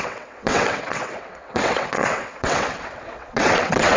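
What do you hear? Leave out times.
Superior Fireworks 'Eksplosion' consumer cake, 36 shots from 20 mm tubes, firing shot after shot.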